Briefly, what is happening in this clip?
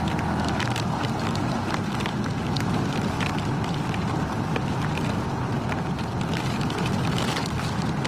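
Steady rush of wind buffeting and heavy rain on the microphone of a Honda Super Cub C125 riding through a thunderstorm, even in level throughout.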